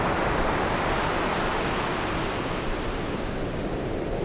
Taitung City, Taiwan - Sound of the waves
At the beach, Sound of the waves, Zoom H6 M/S, Rode NT4
Taitung City, Taitung County, Taiwan